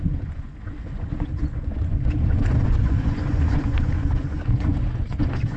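E-mountain bike rolling downhill on a dirt and grass trail: steady low tyre rumble and wind buffeting on the action camera's microphone, with frequent small rattles and knocks from the bike over bumps and one louder knock a little under halfway through.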